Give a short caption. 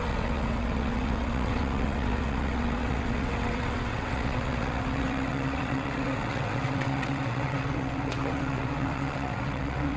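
Diesel railcar engine pulling away under power.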